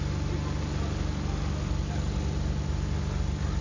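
Diesel engine of an Alexander Dennis Enviro 200 single-deck bus running with a steady low hum, heard from inside the passenger saloon.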